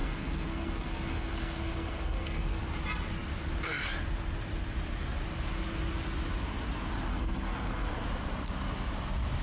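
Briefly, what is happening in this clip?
A vehicle engine running steadily at idle under a low rumble of wind on the microphone.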